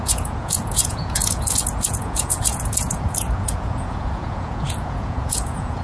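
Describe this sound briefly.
Red squirrel gnawing and chewing food.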